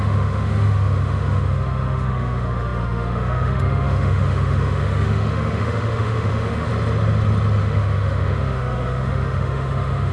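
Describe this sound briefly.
Kubota M6040SU tractor's diesel engine running steadily under load as it pulls a rotary tiller through wet paddy mud.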